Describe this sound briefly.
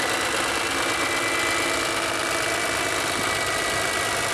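BMW S54 inline-six idling steadily with the hood open, several steady tones over the idle.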